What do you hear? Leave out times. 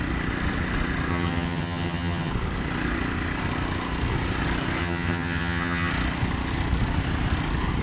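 Honda GX35 small four-stroke engine driving a motorised kayak, running steadily at constant speed, with a steady rushing hiss of wind and water over it.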